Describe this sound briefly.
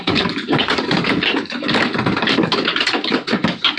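Hail and heavy rain pelting an RV's roof and walls.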